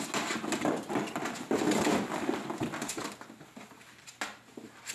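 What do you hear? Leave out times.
Icelandic Sheepdog puppies whimpering and yipping as they play, with the irregular clatter of plastic ball-pit balls in a plastic wading pool and rustling of puppy pads, coming and going in busy stretches.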